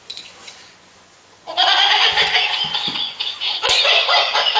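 Battery-powered plush toy dog playing its recorded laughter, starting a little under two seconds in and going on loud and continuous, with a fast fluttering cackle.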